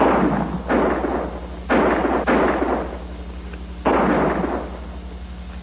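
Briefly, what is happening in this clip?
A volley of about eight gunshots fired at irregular intervals, each crack trailing off in a short echo. A steady low hum from the old film soundtrack runs underneath.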